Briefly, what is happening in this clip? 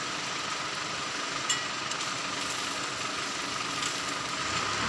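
Tata tipper truck's diesel engine running while its raised bed tips out a load of red gravel, with a steady rushing hiss from the load sliding out.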